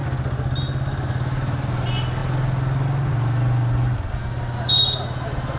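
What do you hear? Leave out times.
Motorcycle engine running steadily with wind and road noise as it rides.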